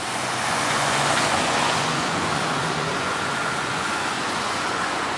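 City bus moving through traffic, heard from inside: steady engine and road noise, with a low engine hum that rises a little in pitch and grows louder about a second in.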